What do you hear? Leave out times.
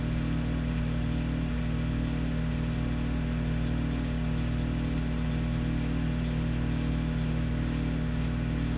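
Microwave oven running at full power: a steady, loud hum and whir from its transformer, magnetron and fan, with a faint regular pulsing underneath.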